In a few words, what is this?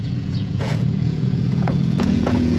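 lawn mower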